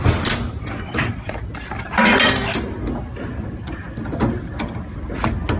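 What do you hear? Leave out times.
Handling noise from fitting an exhaust blower and its aluminium foil flexible duct: scattered clicks, knocks and rustles.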